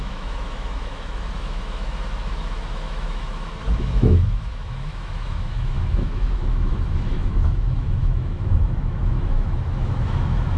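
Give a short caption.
Road vehicle on the move in city traffic: a steady low rumble of engine and road noise.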